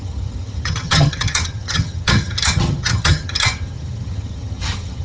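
A quick run of about ten sharp clicks and knocks lasting about three seconds, over the faint steady hum of a ceiling fan running.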